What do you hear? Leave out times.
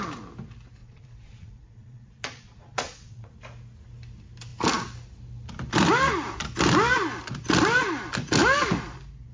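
Handheld power driver spinning bolts out of a 6L90E transmission valve body: a long run of short whirring bursts, each rising and falling in pitch, with clicks and knocks of metal bolts and tools in between.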